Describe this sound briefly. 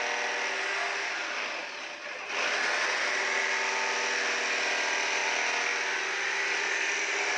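Corded electric jigsaw cutting through a wooden board, its motor running steadily as the blade saws.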